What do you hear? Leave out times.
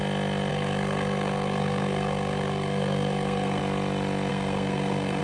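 VIL battery-powered portable tire inflator's compressor running with a steady hum, pumping air into a bicycle tire as the pressure rises.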